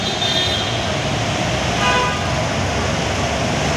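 Steady noise of torrential rain and road traffic on a wet street, with a vehicle horn tooting briefly about two seconds in.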